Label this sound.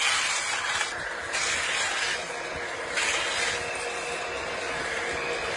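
metal lathe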